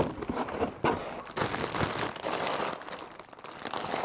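Clear plastic bag crinkling as it is handled and pulled up out of a cardboard box, with irregular sharp crackles, the loudest about a second in.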